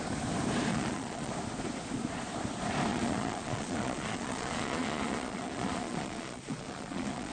Snowboard Slide Loop Mono 01
Snowboard - Loop.
Other Snowboard loops:
Gear: Tascam DR-05.
snow, gliding, sliding, slide, loop, winter, ice, winter-sport, glide, field-recording, snowboard